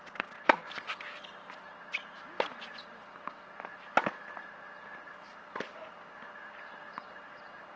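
Tennis rally on a hard court: sharp pops of the ball coming off racket strings and bouncing on the court, spaced a second or two apart, the loudest a little under a second in and about four seconds in.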